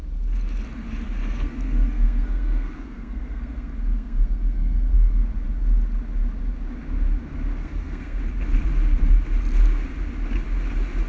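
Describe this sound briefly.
Toyota Land Cruiser driving over desert sand.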